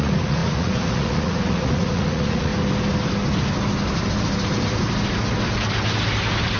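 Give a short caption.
John Deere 9670 STS combine running as it harvests standing corn: a loud, steady engine hum under a constant rushing noise from the header and threshing machinery.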